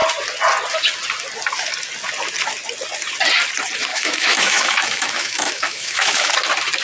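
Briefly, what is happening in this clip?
Guinea pigs feeding on fresh grass and straw in a pen: scattered crisp crackles of chewing and rustling bedding.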